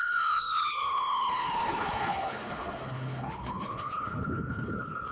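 Fire engine siren wailing: the pitch peaks just after the start, slides slowly down for about three seconds, then rises again and starts falling near the end.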